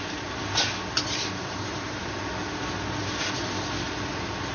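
Stir-frying in a wok: a spatula scrapes and tosses pork and bell pepper over a steady sizzle, with a few sharp scrapes or clinks against the pan, one about a second in and another near the middle.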